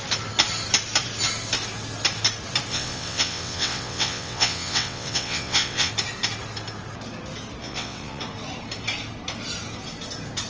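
Metal spatula tapping and scraping on a stainless flat-top griddle as an omelette is cooked: repeated sharp clicks, several a second for the first half, sparser later, over a steady low hum.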